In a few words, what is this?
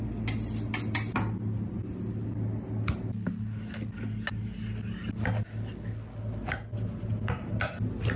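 cutting board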